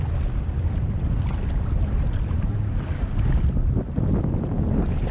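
Wind buffeting the microphone over rough, choppy sea, with waves splashing against a kayak's hull.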